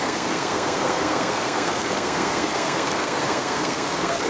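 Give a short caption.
Heavy tropical downpour: rain pouring down steadily and loudly.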